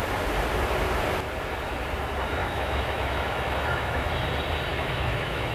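JR Freight EF210 electric locomotives hauling a container freight train, heard from a distance: a low, steady rumble of wheels on rail that slowly grows louder as the train approaches.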